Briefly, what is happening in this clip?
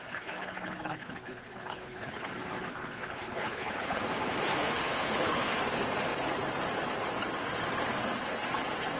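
A 4x4 driving off-road over rough ground.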